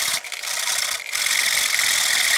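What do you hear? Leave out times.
Hand saw cutting through PVC pool plumbing pipe.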